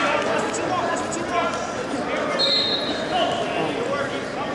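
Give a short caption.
Indistinct voices of coaches and spectators carrying through a large gym hall, with thuds of bodies on wrestling mats.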